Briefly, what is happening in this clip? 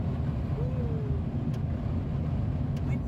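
Steady road and engine rumble inside a van cruising on a highway.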